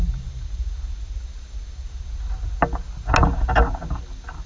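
Hooked catfish splashing at the surface beside a kayak: a low steady rumble, then three short splashes about three seconds in.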